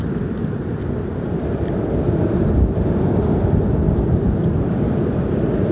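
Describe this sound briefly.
Wind blowing across the microphone with surf breaking on the beach behind it: a steady low noise that swells and eases gently.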